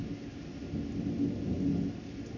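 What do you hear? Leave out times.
Thunder rumbling low and long over heavy rain.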